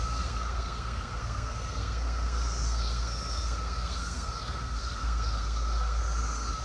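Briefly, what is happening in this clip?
Chorus of Brood X periodical cicadas, a steady unbroken drone, with birds chirping over it and a low rumble underneath.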